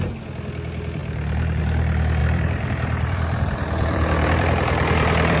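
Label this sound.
tractor engine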